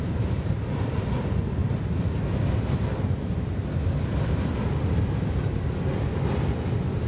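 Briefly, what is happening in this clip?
Florida East Coast Railway freight train of tank cars rolling steadily across a steel drawbridge: a continuous low rumble with faint irregular ticks, mixed with wind buffeting the microphone.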